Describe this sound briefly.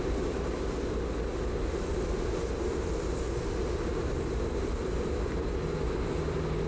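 Automatic car wash drying blowers running: a loud, steady rush of air with a low hum, as a car rolls through on the moving-floor conveyor.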